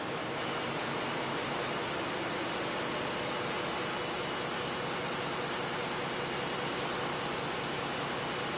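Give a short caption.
Loud, steady drone of large diesel engines running in a power-plant engine room, a dense unbroken engine noise with a deep hum that does not change.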